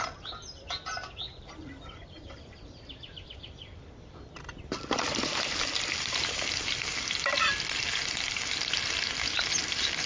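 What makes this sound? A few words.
frying onions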